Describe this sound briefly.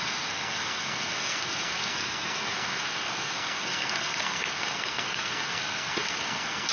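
Scattered sharp clinks and knocks of a camping pot being set on the wire grill of a small charcoal brazier, over a steady rushing hiss.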